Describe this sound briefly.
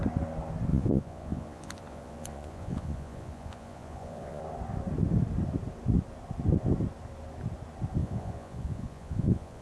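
Cessna 172N Skyhawk's four-cylinder Lycoming engine and propeller droning steadily as the single-engine plane climbs away overhead.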